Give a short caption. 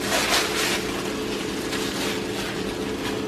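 Plastic liner of a tortilla press crinkling and rustling in a few short bursts as it is handled and peeled off a pressed corn tortilla, over a steady low hum.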